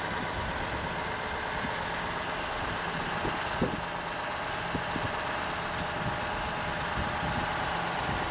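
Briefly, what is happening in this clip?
FTF heavy-haul tractor's diesel engine running as the truck drives up the ramps onto a lowboy trailer.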